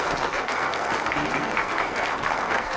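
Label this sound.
applause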